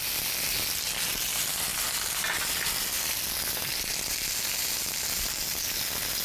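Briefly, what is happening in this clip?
Beef sirloin steak searing on a smoking-hot, oiled ridged grill pan, sizzling steadily with a high hiss.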